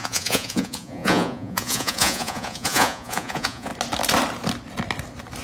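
Plastic trading-card pack wrapper crinkling and tearing as it is handled and opened, in a run of irregular sharp crackles and clicks.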